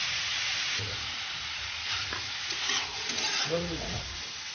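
Mushrooms, peas and capsicum frying in a metal kadhai, sizzling steadily as a metal spatula stirs the just-added turmeric and salt through them. The sizzle is strongest in the first second, then eases. From about two seconds in, short scrapes and clicks of the spatula against the pan come in.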